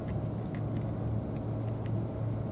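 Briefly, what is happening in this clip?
A steady low mechanical hum, like distant engines or machinery running.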